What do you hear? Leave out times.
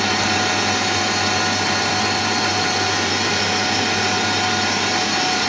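Electric stand mixer running steadily at speed, whisking meringue as small pieces of butter are added for buttercream.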